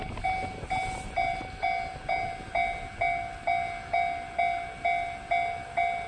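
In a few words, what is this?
level crossing bell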